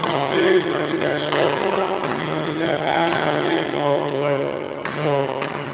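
A basketball bouncing several separate times on a gym's hardwood floor, as sharp single thuds, under a man talking.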